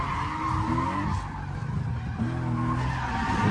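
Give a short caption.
Drift car engines revving hard, pitch climbing and dropping again and again, with tyres squealing as the cars slide.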